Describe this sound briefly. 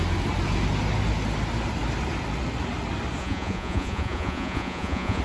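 A car drives past close by.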